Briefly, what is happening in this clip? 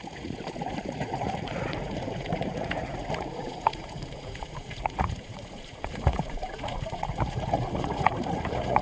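Scuba diver's regulator exhaust bubbles heard underwater.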